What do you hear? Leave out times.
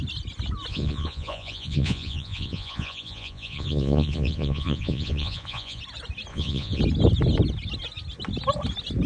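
A brood of chicks peeping continuously as a dense high chorus, with a hen clucking now and then. Irregular low rumbles come and go underneath.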